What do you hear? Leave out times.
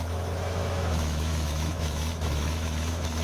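Mahindra Arjun 555 tractor's diesel engine running hard under load as it tows three tractors chained behind it.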